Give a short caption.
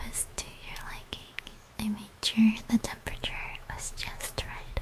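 A woman whispering close to the microphone in soft, broken phrases, with small clicks between them.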